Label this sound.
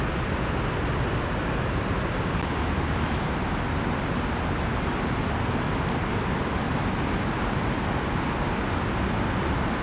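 traffic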